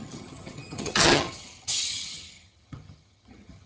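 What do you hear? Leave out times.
Sliding doors of a passenger railway coach opening and closing. There is a string of loud clunks and thuds.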